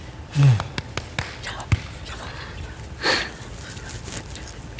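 Stifled noises from people trying to keep quiet: a short low grunt, several sharp clicks and knocks (the loudest just under two seconds in), then a quick rushing breath out a little past three seconds.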